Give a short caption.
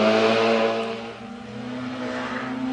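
A racing Peugeot hatchback's engine revs hard and drops back again and again as the car brakes and accelerates through tight cone chicanes. There are short, sharp blips of the throttle between the runs of acceleration.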